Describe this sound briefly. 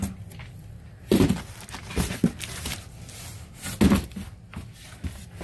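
Cardboard boxes being handled.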